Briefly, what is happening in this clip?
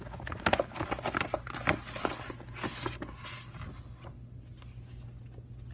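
Sheets of paper being handled.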